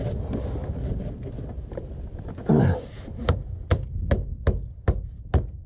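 Foam insulation board being thumped up into the trailer floor with the fists: a regular series of dull knocks, about two to three a second, from about halfway through.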